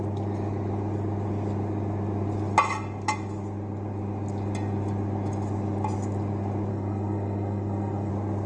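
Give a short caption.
Steady low electrical hum of running kitchen equipment, with a few short clinks and scrapes of a ladle, frying pan and spatula against a glass baking dish.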